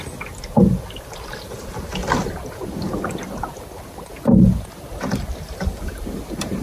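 Canoe paddle strokes in calm water: three separate swishes of the blade pulling through the water, the one about halfway through the loudest, with faint small drips and ticks between.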